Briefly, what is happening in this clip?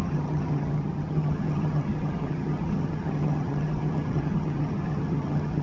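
Steady low rumble of a Boeing 787-9's cabin in cruise flight: engine and airflow noise, even and unchanging, with most of its weight low down.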